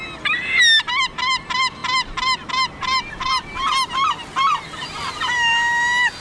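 Herring gull giving its long call: a few opening notes, then a run of about fourteen short, repeated laughing calls at three to four a second that fade out. Near the end comes a single drawn-out, level mew call.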